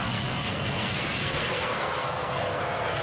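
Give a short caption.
Boeing 737-500's twin CFM56-3 turbofan engines at takeoff thrust.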